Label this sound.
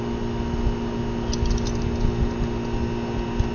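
pipe cutter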